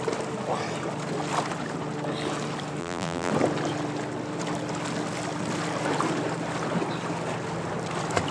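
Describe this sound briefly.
Water splashing and sloshing against rocks around people swimming, with small splashes now and then. Underneath runs a steady low motor hum that shifts pitch a couple of times.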